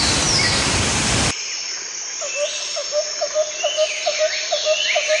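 Waterfall roaring with birds chirping over it. About one and a half seconds in it cuts suddenly to quieter bird calls: a steady run of short low notes about three a second, with higher chirps above.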